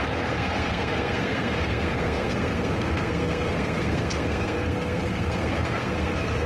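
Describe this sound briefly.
Cab of X class diesel-electric locomotive X31 under way with a goods train: the engine runs steadily under the clatter of the wheels on the track.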